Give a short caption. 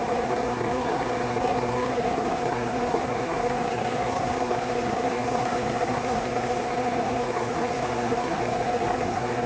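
Steady machine hum from a running motor, holding a few fixed pitches at an unchanging level.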